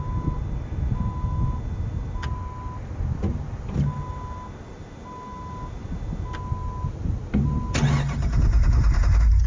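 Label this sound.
engine cranking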